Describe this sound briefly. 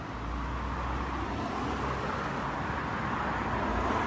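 Road traffic going by, a steady noise of cars that swells and fades several times as vehicles pass.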